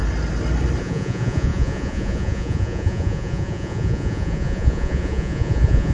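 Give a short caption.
Euro 3 Volvo D9B diesel engine of a Volvo B9TL double-decker bus, heard from inside the lower deck, running hard under load along with road noise.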